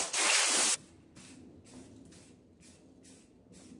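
A compressed-air blow gun hissing loudly in two blasts, blowing dust off an axle housing, then cutting off about a second in. After that an aerosol can of self-etching primer sprays in short, quick puffs, about two a second.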